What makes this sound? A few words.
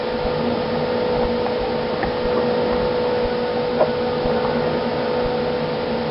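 hum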